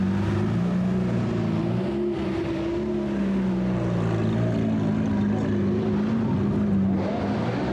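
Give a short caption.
Lamborghini Aventador SVJ's naturally aspirated V12 running at low revs as the car rolls slowly through an enclosed car park.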